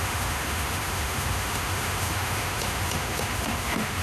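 Heavy rain pouring down on pavement, a steady hiss. In the last second and a half comes a run of quick slaps, about three a second: running footsteps on the wet pavement.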